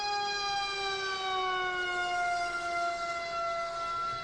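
A ZOHD Alpha Strike FPV wing's electric motor and propeller whining in flight: a high, steady tone with many overtones. Its pitch slides down over a second or two, then holds.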